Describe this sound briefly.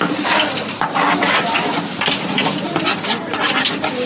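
Metal knives scraping and tapping on a plastic cutting board as fish cake paste is spread over bread, with many short clicks.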